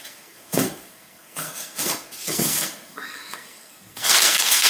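A few light knocks and rustles of handling, then about a second before the end loud crinkling of packing paper being handled.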